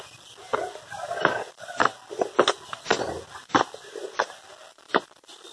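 Footsteps climbing a steep dirt and rock trail: shoes crunching on soil and loose stones, a sharp step about every two-thirds of a second.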